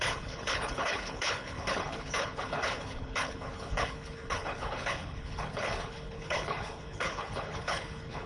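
An irregular run of sharp clacks or knocks, about two a second, growing fainter near the end, over a faint steady hum.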